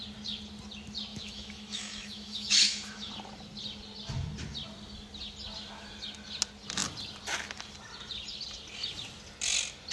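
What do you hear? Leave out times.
Birds chirping and calling outdoors, with several louder short calls, some of them caws.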